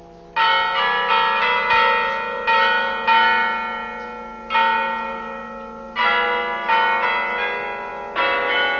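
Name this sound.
church bell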